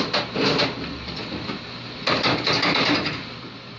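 Carrom Super Stick dome hockey game in play: plastic players and steel rods clattering and clicking against the puck and the table, in two rapid bursts, one at the start and one about two seconds in.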